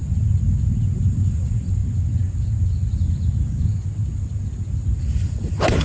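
A golf iron striking a ball off fairway grass: a brief swish of the downswing and one sharp crack about five and a half seconds in, over a steady low rumble.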